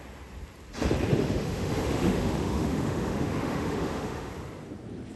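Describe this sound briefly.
Ocean surf breaking on the shore in two surges.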